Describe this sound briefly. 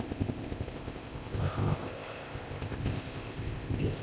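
A small engine running with an uneven, fluttering idle.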